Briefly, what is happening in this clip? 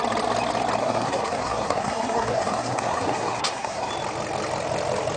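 GMC pickup truck's engine running steadily at low revs as the truck crawls slowly over a muddy, rutted trail.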